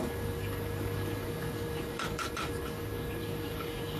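A click, then three quick light knocks and clinks about two seconds in, as hand tools and the wooden plane parts are handled on the workbench, over a faint steady hum.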